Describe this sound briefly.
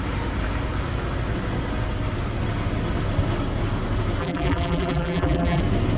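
Whirlpool top-load washing machine spinning its drum fast in the spin-dry stage: a steady motor hum and whir that grows slightly louder.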